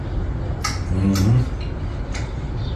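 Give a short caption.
Scattered soft clicks and smacks of a person eating a piece of watermelon, over a low steady hum.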